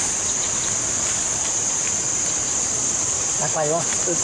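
Steady high-pitched chorus of insects.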